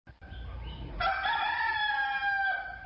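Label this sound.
rooster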